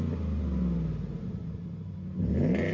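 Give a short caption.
2013 Ford F-150's 5.0 L Coyote V8 idling through a Flowmaster 50 Series Delta Flow muffler and dual 2.25-inch tailpipes, heard from behind the truck.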